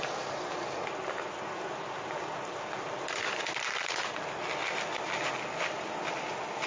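Small plastic bag of dried red chili flakes crinkling loudly for about a second, a little over two and a half seconds in, as the flakes are shaken out into a hand, followed by a few softer rustles and ticks. A low steady hiss runs underneath.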